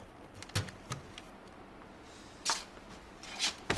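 Belongings being handled and packed into a cardboard box: a few soft knocks and short rustles, then a sharper knock just before the end, the loudest of them.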